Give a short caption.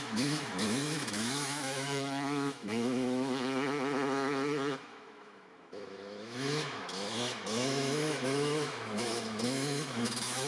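1995 Honda CR250R's 250cc single-cylinder two-stroke engine, fitted with a Pro Circuit R-304 shorty silencer, ridden hard on a dirt bike.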